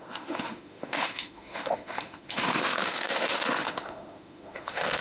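Plastic Hot Cheetos chip bag crinkling as a hand reaches into it, loudest in a dense crackly burst about two and a half seconds in, with a few crunches of chips.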